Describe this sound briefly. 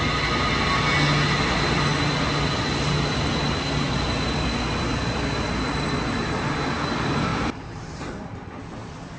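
Taipei Metro Wenhu line rubber-tyred train running beside the platform: a steady rushing noise with a faint high whine.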